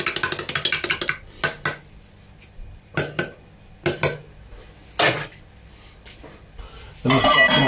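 Eggs being beaten in a bowl with a utensil: a fast, even clicking of metal on the bowl that stops about a second in. After it come a few separate clinks and knocks, and a louder clatter near the end.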